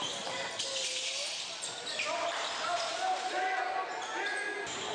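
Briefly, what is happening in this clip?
Live game sound in a gym: a basketball bouncing on a hardwood court.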